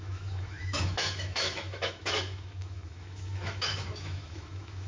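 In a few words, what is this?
wok and spatula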